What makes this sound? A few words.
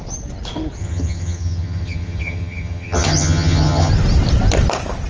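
cricket ball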